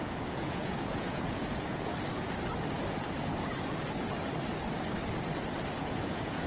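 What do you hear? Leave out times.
Steady rushing noise of wind and water passing a craft moving low over the sea, even and unbroken.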